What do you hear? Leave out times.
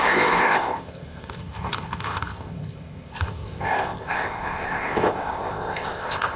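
Radio-controlled ZP1007 scale truck crawling over loose rocks and gravel: its motor and gears whir in uneven bursts as the throttle is worked, with the tyres scraping and crunching on the stones.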